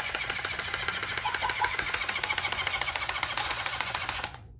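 Poo-Chi robotic dog's motor and gears running with rapid, even clicking, about ten clicks a second, cutting off suddenly near the end. The toy has what the owner calls the relay switch issue.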